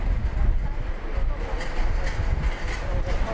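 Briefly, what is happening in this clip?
City street noise: a loud, steady low rumble with faint voices and a few clicks.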